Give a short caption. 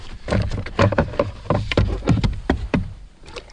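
Clicks, knocks and rattles of fishing gear being handled in a plastic kayak as a trout on a lip grip is readied for a measuring board.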